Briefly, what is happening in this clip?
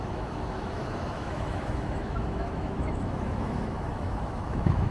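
City street ambience.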